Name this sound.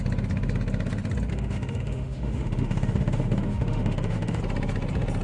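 diesel engine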